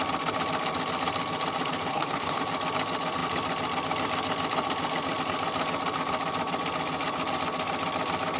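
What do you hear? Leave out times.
Domestic sewing machine running steadily at speed, free-motion quilting through a padded mini quilt, with fast, even needle strokes and a steady motor whine.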